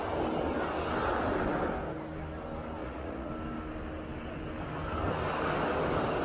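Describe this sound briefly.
Motorboat engines running just offshore.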